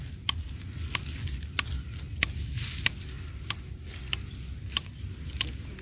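Dry, ripe wheat stalks being cut by hand with a sickle: crisp crunching snaps at an even pace, about three strokes every two seconds.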